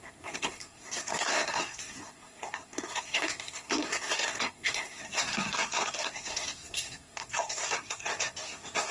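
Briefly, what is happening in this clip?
Thin clear plastic orchid pot crinkling and crackling as hands flex it and work the roots free through its holes, with rustling of bark and substrate.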